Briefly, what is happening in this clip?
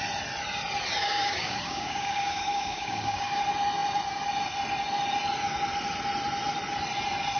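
Air-acetylene torch burning steadily with a hissing rush and a steady whistle while heating a copper refrigerant line joint on an AC condenser.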